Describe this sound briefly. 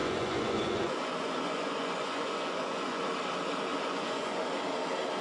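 Gas blowtorch burning with a steady rushing roar while it heats a joint for silver soldering.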